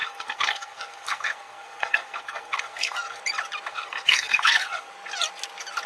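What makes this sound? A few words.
marker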